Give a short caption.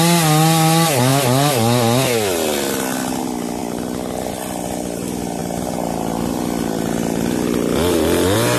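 Small two-stroke chainsaw cutting into a tree trunk, its engine speed wavering up and down as the chain bites into the wood.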